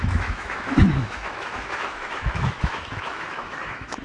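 Audience applauding, a steady clatter of clapping that fades out near the end.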